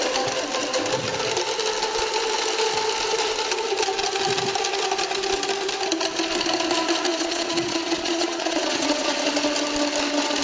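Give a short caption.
A large group striking boomwhackers, tuned plastic tubes, fast and continuously: a dense clatter of hollow pitched taps over a few ringing notes.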